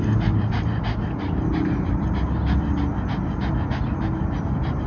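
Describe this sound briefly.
Staffordshire Bull Terrier panting rapidly and steadily with her mouth open.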